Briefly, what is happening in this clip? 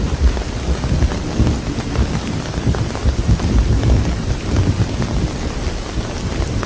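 Steady heavy rain.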